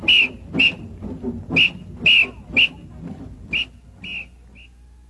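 A whistle blown in short, shrill blasts, about nine of them roughly half a second apart, over crowd noise. The blasts fade out near the end.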